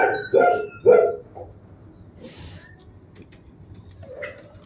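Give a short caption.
Dog barking in bursts of several barks.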